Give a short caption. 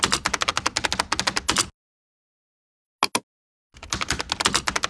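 Computer keyboard typing.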